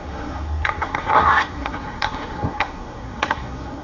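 Light metallic clicks and taps of a socket tool and bolts as the CVT oil strainer's mounting bolts are fitted and turned in. There is a quick cluster about a second in, then a few single clicks.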